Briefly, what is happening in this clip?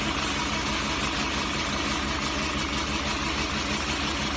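The engine of a HAMAC concrete mixer pump running steadily, heard close to its open engine compartment.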